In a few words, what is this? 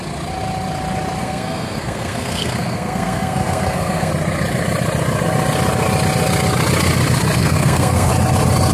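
freight train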